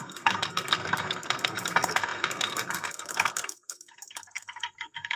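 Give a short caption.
Glass marbles and plastic balls rolling down a wooden marble run, clattering against the angled wooden baffles and the wooden track.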